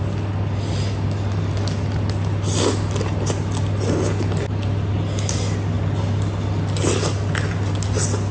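Close-up eating sounds: chewing and wet lip smacks as crab meat is eaten by hand, with short clicks scattered through, over a steady low hum.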